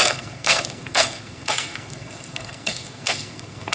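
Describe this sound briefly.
A brief swish.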